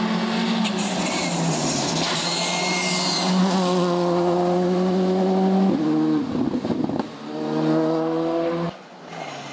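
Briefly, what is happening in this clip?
Škoda Fabia rally car engine revving hard, its pitch climbing and dropping over and over through gear changes as the car drives the stage.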